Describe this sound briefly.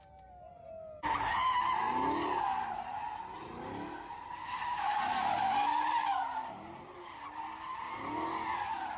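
Cars doing donuts: engines revved up and down over and over while the spinning rear tires screech steadily, with louder surges as the cars whip around.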